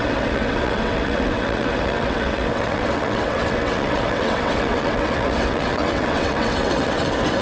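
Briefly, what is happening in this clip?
1950s SIP Hydroptic No. 6 jig borer running, its spindle turning a face mill at 210 RPM while the power table feed carries the workpiece toward the cutter; a steady mechanical whir.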